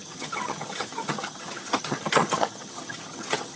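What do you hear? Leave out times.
Clothes being handled and folded into cardboard boxes: irregular rustling of fabric with soft knocks and scrapes of the cardboard. Late on comes one short high-pitched squeak, the loudest sound.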